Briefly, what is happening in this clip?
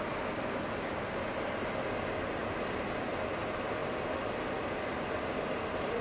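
Steady rushing cabin noise on the flight deck of an Embraer E195 in flight on approach: airflow and air-conditioning hiss, with a few faint steady tones underneath.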